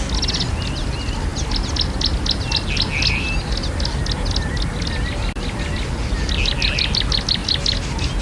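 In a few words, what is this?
bird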